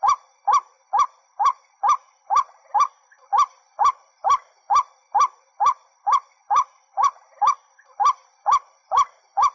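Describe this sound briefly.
White-breasted waterhen calling.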